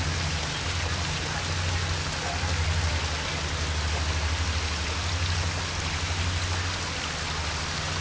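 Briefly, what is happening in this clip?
Water falling over a small rocky cascade, a steady rushing splash, over a low, uneven rumble.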